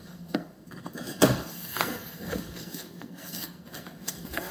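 Cardboard shipping box being opened by hand: its flaps are pulled up with rubbing and scraping, and a string of small knocks, the loudest a sharp knock about one and a half seconds in.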